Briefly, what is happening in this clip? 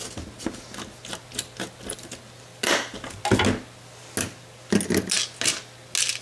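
Irregular clicks, taps and short scrapes of hands working a laptop's plastic display lid apart: hinges and parts lifted and set down, a thin cable pulled from its routing. A faint steady hum runs underneath.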